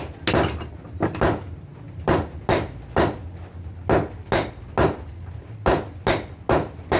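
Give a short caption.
Hand-forging red-hot excavator breaker chisel steel on an anvil.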